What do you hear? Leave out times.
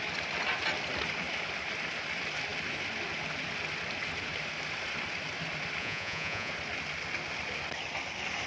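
Steady rush of water pouring from an inlet pipe into a concrete tank.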